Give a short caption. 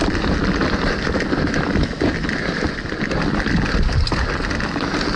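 Mountain bike riding down a rocky trail: tyres crunching over loose stones and gravel and the bike rattling.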